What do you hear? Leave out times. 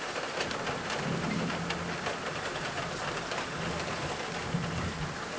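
Heavy rain mixed with hail pelting a window and its sill, with many short sharp taps.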